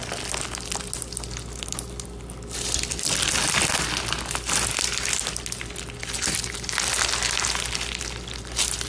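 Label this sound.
slime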